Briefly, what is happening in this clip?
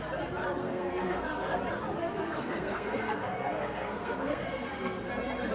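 Many people talking at once: a steady chatter of overlapping voices with no single speaker standing out.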